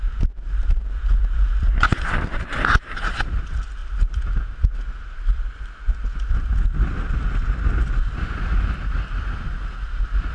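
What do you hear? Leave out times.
Massey Ferguson tractor engine running steadily as it tows a waterlogged quad bike through mud, with wind buffeting the microphone. Louder rattling bursts come and go.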